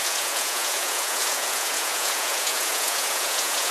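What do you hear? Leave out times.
Steady rain: an even hiss of many small drops that does not let up.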